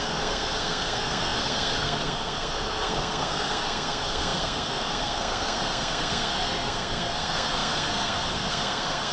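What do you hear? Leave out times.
Steady hiss and rumble of a vehicle driving on a rain-soaked highway, heard from inside the cab: tyres throwing water off the wet road, rain on the windshield, and the engine running at cruising speed.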